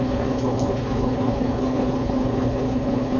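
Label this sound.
computer mouse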